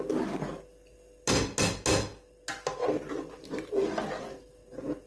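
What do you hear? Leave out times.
A slotted metal spoon stirring rice through boiling water in a steel pot, with swishing and scraping strokes.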